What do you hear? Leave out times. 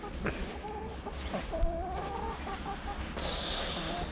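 Several hens clucking and giving short, drawn-out low calls from inside their coop.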